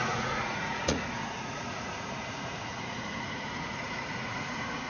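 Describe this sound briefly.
Package HVAC unit running on a heat call, giving a steady fan hum and rush with faint steady tones.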